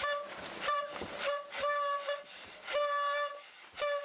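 A party horn noisemaker blown in a run of short toots on one steady pitch, with a couple of longer held blasts in the middle.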